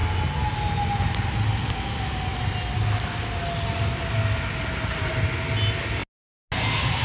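Steady outdoor city background noise with a low rumble, and a faint single tone that slowly falls in pitch. The sound drops out completely for about half a second, six seconds in.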